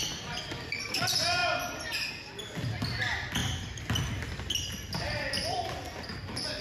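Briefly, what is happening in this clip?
Basketball being dribbled on a hardwood gym floor, with players' running footsteps and shouted calls, echoing in a large gym.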